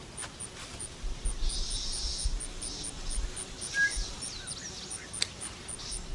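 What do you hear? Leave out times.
Outdoor garden ambience.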